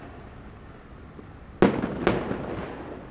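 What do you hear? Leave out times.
Aerial firework shells bursting: about eight sharp bangs spread irregularly.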